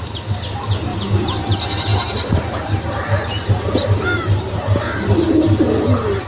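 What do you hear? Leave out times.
A flock of feral rock pigeons cooing as they feed.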